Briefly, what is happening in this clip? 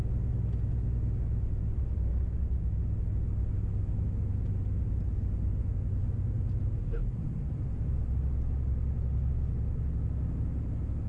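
Scania R450 timber truck's 13-litre straight-six diesel pulling a full 50-tonne load, heard from inside the cab as a steady low engine rumble.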